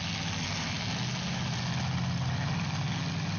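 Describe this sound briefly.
Demolition derby cars' engines running together in a loud, steady drone.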